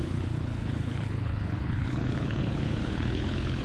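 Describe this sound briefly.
Honda utility ATV's single-cylinder four-stroke engine running under riding load, its pitch rising and falling as the throttle is worked on and off.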